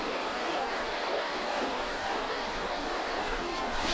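Steady outdoor noise of wind and lake water, an even rushing hiss that rises and falls a little with no distinct event.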